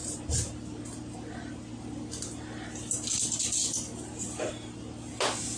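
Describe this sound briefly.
Hands handling corn on the cob in a plastic microwave grill: scattered rustles, light clicks and knocks as the ears are turned over.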